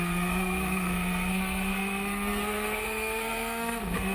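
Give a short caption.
Onboard sound of a 125cc two-stroke superkart engine at racing speed, its note climbing as it revs out and dropping sharply at each gear change.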